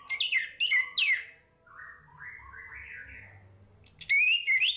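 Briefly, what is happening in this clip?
Orange-headed thrush singing: about five loud bursts of sharp, sweeping whistled notes and quick runs, with softer, lower warbling phrases in the pauses between them.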